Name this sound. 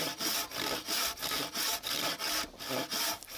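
hand saw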